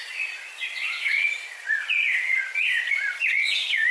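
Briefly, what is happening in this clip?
Small birds chirping and twittering in busy bursts, with quieter spells between.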